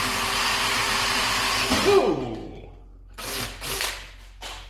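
Cordless drill boring a hole through steel flat bar with a steady whine, winding down with a falling pitch about one and a half seconds in, followed by a few short, sharp sounds.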